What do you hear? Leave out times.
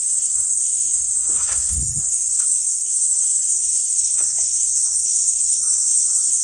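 Steady high-pitched cicada chorus.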